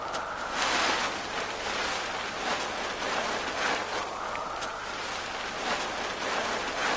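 Soft rustling and wind noise with a few louder swells, from a paraglider wing and its lines held up overhead in the breeze.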